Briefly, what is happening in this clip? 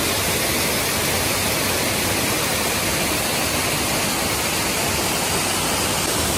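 Small waterfall pouring over rock into a pool and down shallow cascades: a steady, even rush of falling water.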